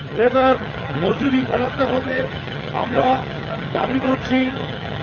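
A man speaking loudly in short phrases, some syllables drawn out.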